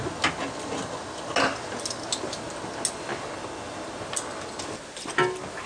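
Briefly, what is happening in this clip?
Footsteps and small knocks and clicks as a person moves about a quiet room and handles things. About half a dozen separate knocks.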